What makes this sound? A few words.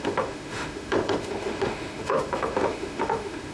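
plastic casing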